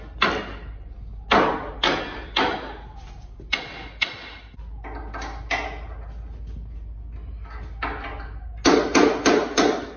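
Hammer blows on the steel front suspension of a truck frame, knocking a control arm into line for its mounting bolts. About a dozen sharp, ringing strikes at an uneven pace, ending in a quick run of four.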